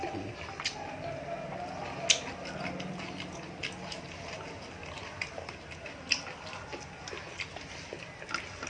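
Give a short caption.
Eating sounds: chewing fried fish, with irregular wet mouth clicks and smacks.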